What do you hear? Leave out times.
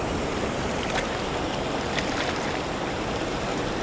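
Steady rush of high water pouring down a concrete spillway and through the current below it.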